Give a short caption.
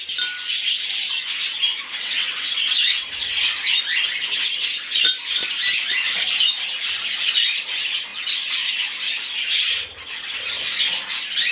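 A budgerigar chick giving begging calls while being hand-fed: a rapid, continuous chirping.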